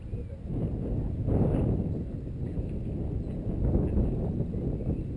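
Wind buffeting an outdoor camera microphone: a low, uneven rumble that rises and falls, loudest about one and a half seconds in.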